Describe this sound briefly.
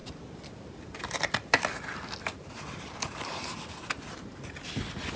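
Paper card rustling and sliding as a pop-up card is handled and folded flat, with scattered light clicks and taps of card on the table.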